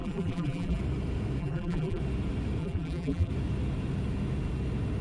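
Loud, steady drone of a light propeller plane's engine and propeller, heard from inside the cabin.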